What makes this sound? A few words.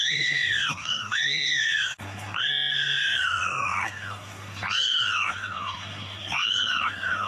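kitten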